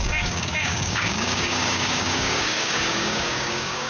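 Muscle car accelerating hard away down a drag strip. About a second in, its engine note rises over a loud rush of exhaust, then slowly fades as it pulls away.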